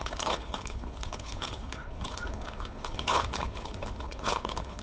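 Shiny foil wrapper of a Topps Chrome baseball card pack crinkling and tearing as it is worked open by hand: a run of irregular crackles, with a few louder ones in the second half.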